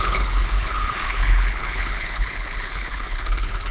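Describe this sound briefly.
Baja mini bike's small engine running as it is ridden over gravel and grass.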